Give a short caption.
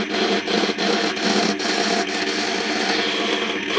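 Wood lathe running while a hand-held turning chisel cuts a spinning coconut-wood spindle: a steady, rough scraping of the cut, broken by many brief dips.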